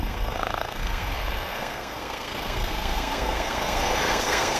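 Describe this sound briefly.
Airbus (Eurocopter) EC135 P2+ police helicopter hovering low, its main rotor chopping over the whine of its two Pratt & Whitney PW206B turboshaft engines.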